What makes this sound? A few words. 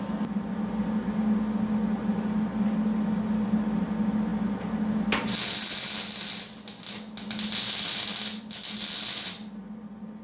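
welder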